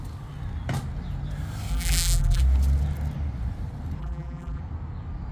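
Wet EPS polystyrene insulation beads handled on a hand, faint against the open air, with a single click about half a second in and a low rumble that swells for about a second around one and a half seconds in.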